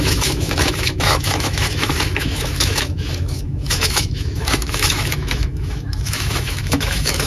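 Paper seed packets rustling and crinkling as hands leaf through a bundle of them, a run of irregular light rustles and small clicks.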